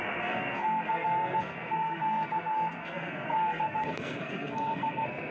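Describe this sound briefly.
Radio receiver audio: a steady hiss with a single tone keyed on and off in Morse-code dashes and dots, the received signal of a test transmitter.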